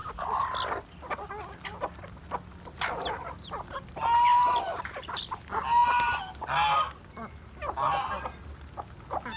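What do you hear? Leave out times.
Chickens clucking as they feed in a mixed flock.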